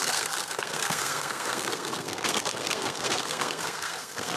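Dry cat food kibble pouring from a plastic bag into a white plastic five-gallon bucket: a dense, rain-like rattle of pellets hitting the plastic. The flow eases briefly about four and a half seconds in, then picks up again.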